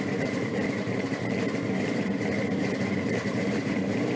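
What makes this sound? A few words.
car engine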